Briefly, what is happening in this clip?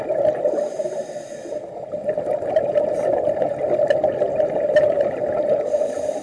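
Scuba diver breathing through a demand regulator underwater.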